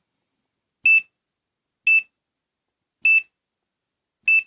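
Winapex 268B clamp multimeter's buzzer giving four short, high-pitched key beeps about a second apart as its function buttons are pressed to change measuring mode.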